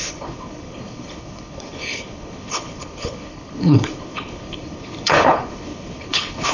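A man tasting kuey teow theng (flat rice noodle soup) from a spoon: slurping and chewing. There is a brief falling voice sound about four seconds in, the loudest slurp just after five seconds, and a few light clicks near the end.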